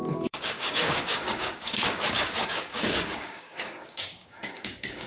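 Small hand saw cutting through a dry branch in quick, rasping back-and-forth strokes that thin out in the second half.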